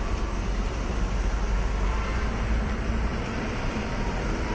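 Bus engine and road noise heard from inside the bus: a steady low rumble, with the deepest part easing slightly about three and a half seconds in.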